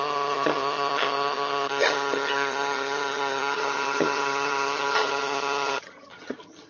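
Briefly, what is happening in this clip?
Workshop sounds.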